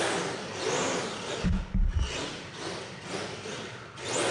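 Brushless-converted HPI Wheely King 4x4 RC monster truck being driven in short throttle bursts: the motor and tyres make a hissing surge that swells and fades several times. A few low thumps come about halfway through.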